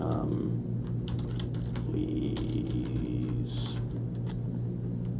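Computer keyboard typing: scattered keystroke clicks as text is typed into a code editor, over a steady low electrical hum.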